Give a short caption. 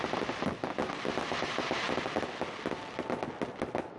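Aerial fireworks display: a rapid, continuous run of shell bursts and bangs.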